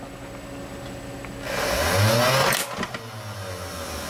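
Automatic Tommy 20 Nerf gun firing one dart: its two flywheel motors spin up with a rising whine for about a second, then a sharp crack as the pusher motor fires the dart, after which the whine stops.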